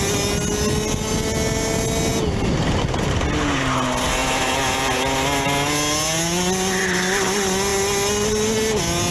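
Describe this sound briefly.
Rotax DD2 kart's 125cc two-stroke single-cylinder engine at racing speed, heard close up from onboard. Its pitch climbs steadily under acceleration and falls off sharply several times as the kart takes the corners of the lap.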